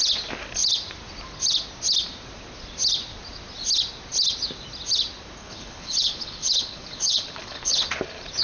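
A small garden bird chirping over and over: short, high, falling chirps at about two a second.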